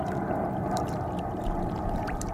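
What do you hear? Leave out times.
Small waves lapping and gurgling among shoreline rocks, with scattered faint clicks and trickles, over a low, steady rumble.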